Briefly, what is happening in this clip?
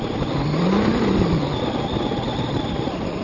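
1:10 scale RC car's motor and drivetrain, heard from a camera on the car, whining in pitch that falls as it slows.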